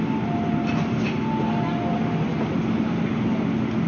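Steady low rumble and hum of an underground metro platform, with train running noise from the tunnel.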